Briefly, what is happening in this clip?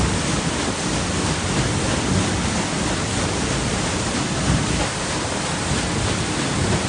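Machinery in a riverboat's engine room, a loud steady low hum.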